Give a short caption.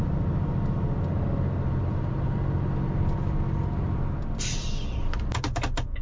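Lorry engine running steadily, heard from inside the cab while driving.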